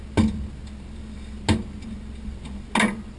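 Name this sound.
knocking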